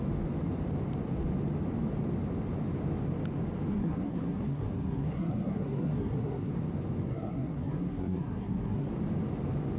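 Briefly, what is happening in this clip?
Steady low rumble inside the cabin of an Airbus A320 as it taxis, its jet engines running at low taxi power.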